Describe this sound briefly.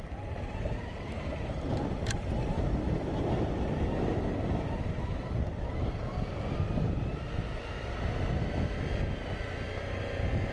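Honda CRF250L dual-sport motorcycle's single-cylinder engine running under way on a rough dirt trail, its note rising and falling with the throttle over heavy low wind rumble.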